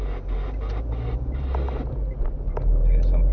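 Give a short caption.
Car cabin noise while driving through town: a low engine and road rumble that grows louder and eases off as the car speeds up and slows, with faint talk in the background.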